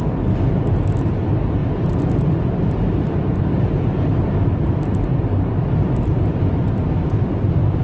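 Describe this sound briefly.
Steady low road noise of a car driving at highway speed, heard from inside the cabin.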